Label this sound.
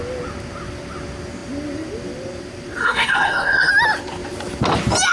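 teeter board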